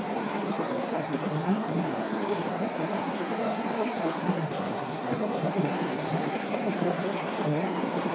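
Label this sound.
creek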